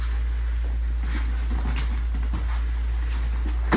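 Two people sparring on foam mats: light shuffling steps and faint knocks, then one sharp thud just before the end as a kick lands. A steady low hum runs underneath.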